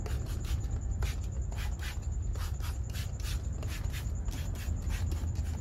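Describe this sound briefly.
Hand trigger spray bottle spraying acid wheel cleaner onto an alloy rim.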